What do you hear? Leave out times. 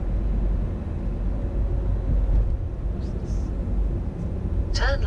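Car cabin road noise while driving: a steady low engine and tyre rumble.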